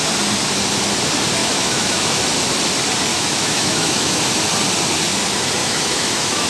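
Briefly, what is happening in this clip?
A normally dry rocky ravine in flood: muddy floodwater rushing over rocks in a steady, loud, unbroken rush.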